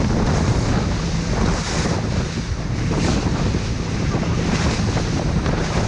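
Amur motorboat running at speed over choppy water: heavy wind buffeting the microphone over a low engine rumble, with the hull slapping through the waves and spray hitting a few times.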